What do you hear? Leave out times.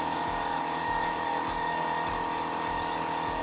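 Oil-lubricated piston air compressor running loudly and steadily: a constant whine over a rapid low pulsing from the pump.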